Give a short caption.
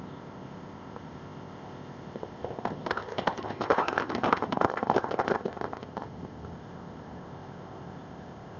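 Golf gallery applauding a holed putt.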